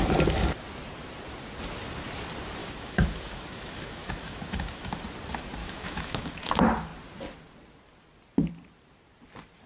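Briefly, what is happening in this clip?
Flour sifted through a fine mesh sieve over a glass mixing bowl.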